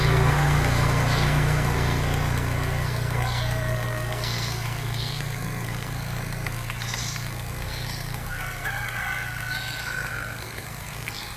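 A low, steady mechanical hum that slowly grows fainter, with short faint high chirps scattered through it.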